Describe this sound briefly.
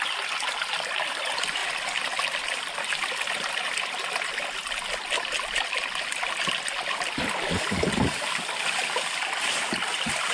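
Shallow river water flowing steadily, an even rushing and trickling.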